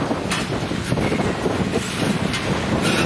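Intermodal freight cars rolling past: a steady rumble of steel wheels on rail, with a few sharp clicks from the wheels.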